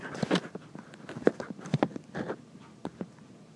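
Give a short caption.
Scattered light taps and knocks, irregular and faint, from a phone camera being handled and set down at floor level, with a few footsteps on the floor.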